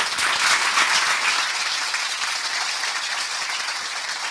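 Audience applauding, loudest in the first second or two and then slowly tapering off.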